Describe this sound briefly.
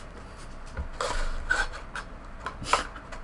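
Cardboard card box being handled: the box slides out of its cardboard sleeve and its lid is lifted, giving scraping and rubbing with scattered light taps and clicks.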